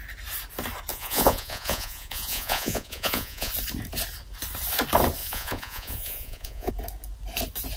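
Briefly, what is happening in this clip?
Pages of a large hardcover photobook being turned by hand: faint, intermittent rustles and swishes of heavy paper, one after another.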